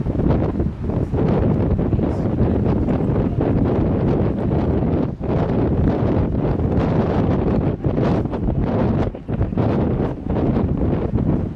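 Strong wind buffeting the microphone: a loud, gusting rumble with brief lulls about five and nine seconds in and a longer one near the end.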